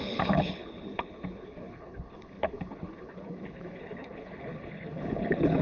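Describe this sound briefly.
A scuba diver breathing through a regulator underwater.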